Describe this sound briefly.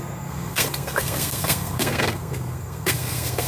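Oil palm harvesting chisel (dodos) on a long pole striking and cutting palm frond bases.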